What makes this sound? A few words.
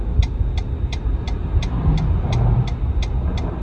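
turn signal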